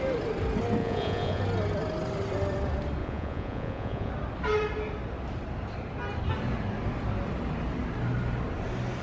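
Busy city street traffic with engines running and a vehicle horn tooting briefly about four and a half seconds in, and more faintly about two seconds later, over background voices.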